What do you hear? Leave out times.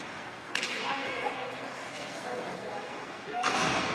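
Ice hockey play in a rink: players' voices and noisy scrapes of skates on the ice.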